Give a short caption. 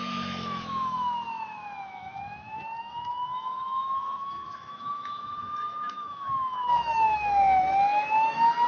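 Emergency vehicle siren wailing slowly.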